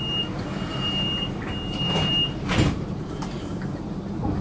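Tram door warning: three steady high-pitched beeps, then the sliding doors shut with a short loud rush and knock about three seconds in, over the tram's low steady hum.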